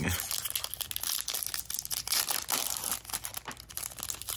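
Foil Yu-Gi-Oh! booster pack wrapper being torn open and crinkled by hand, a dense run of irregular crackles.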